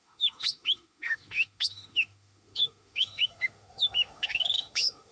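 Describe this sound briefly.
Caged lesser green leafbird (cucak ijo mini) singing a fast, unbroken stream of short, high chirps and quick whistled notes.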